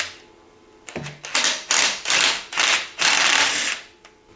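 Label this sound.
power ratchet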